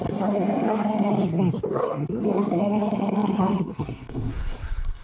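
Dachshund growling: two long, drawn-out growls with a shorter one between them. A low rumble comes in near the end.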